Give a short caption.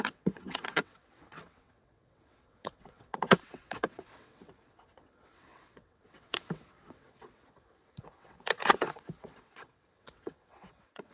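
Irregular sharp blows of a hatchet on a log slab scored into a grid by chainsaw cuts, splitting out the small square wooden blocks; some blows come in quick clusters with short pauses between.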